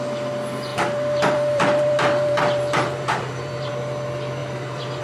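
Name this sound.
machine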